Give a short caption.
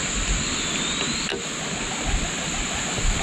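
Steady high-pitched drone of insects in the riverside vegetation.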